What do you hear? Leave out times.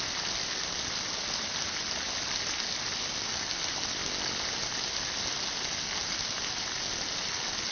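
Steady, even hiss of a rain shower, water falling as drops from a garden art installation.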